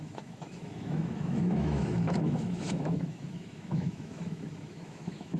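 Rustling and hollow knocks from a small boat as a trotline is handled over the side, with a low rumble for a couple of seconds and a sharp double knock near the end.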